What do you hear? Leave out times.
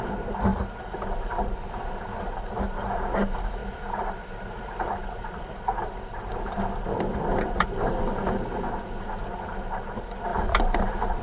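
49er skiff sailing fast through chop: a steady rush of wind on the microphone and water past the hull, broken by several sharp slaps of the hull on waves.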